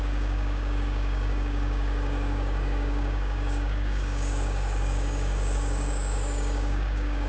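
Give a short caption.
Kubota L4701 tractor's diesel engine running steadily while the BH92 backhoe is worked.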